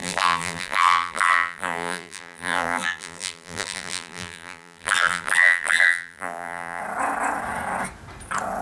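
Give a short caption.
Small dog barking at a plush toy dog in short sharp barks.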